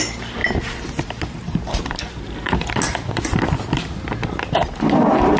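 Teaspoon clinking against a ceramic mug while stirring tea: a string of light irregular clicks, with a brief louder noise near the end.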